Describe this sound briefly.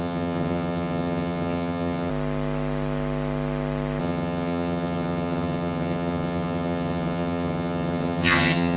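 Steady electrical hum: a low buzz with a stack of steady overtones that never changes.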